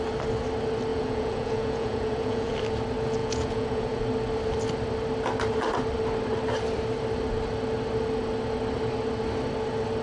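Stiff chrome trading cards being shuffled through by hand, with faint clicks and a pair of louder taps a little past halfway. Under them a steady mechanical hum holds one tone throughout.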